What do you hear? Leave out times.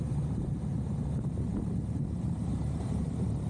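KTM 390 Adventure's single-cylinder engine running steadily on the move, under a heavy, steady rumble of wind on the microphone.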